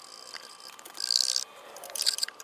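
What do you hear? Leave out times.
Mortar work.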